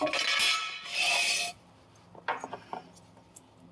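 Metal bolt-and-washer hardware scraping and clinking against the frame as it is worked by hand into a rock-slider mounting hole. There is a clatter at the start, a short rasping scrape about a second in, and a few light clicks near the middle.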